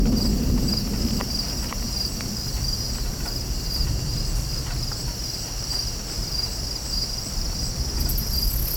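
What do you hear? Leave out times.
Crickets chirping in a steady, pulsing high trill.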